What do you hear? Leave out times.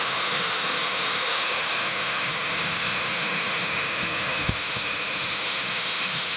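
Drill Master 4-1/2-inch angle grinder running steadily under load, its disc grinding steel at the centre of a lawn tractor wheel, with a steady motor whine over the grinding noise.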